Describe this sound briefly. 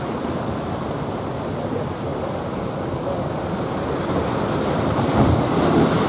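Ocean surf breaking and washing, swelling louder and easing off a few times, with wind buffeting the microphone.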